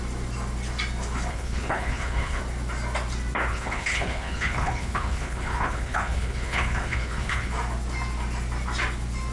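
A dog walking, its claws clicking and tapping irregularly on a tile floor, over a steady low hum.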